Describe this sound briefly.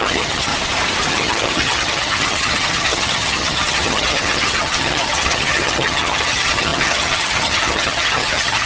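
Steady trickle of running water, with no breaks or changes.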